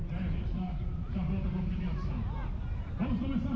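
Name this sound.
distant voice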